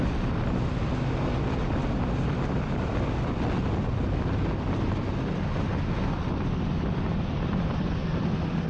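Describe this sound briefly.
Motor scooter engine running steadily.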